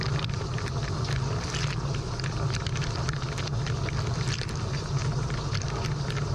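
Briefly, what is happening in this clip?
Frigidaire Gallery dishwasher running its wash cycle, heard from inside the tub: water jets spraying and splashing over the racks and dishes over a steady low hum of the wash pump.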